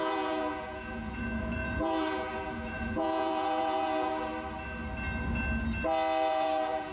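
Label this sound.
train horn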